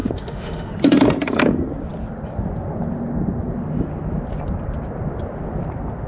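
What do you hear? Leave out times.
Clicks and knocks of fishing tackle being handled on a kayak, a lip-grip tool and pliers, while a small halibut is unhooked.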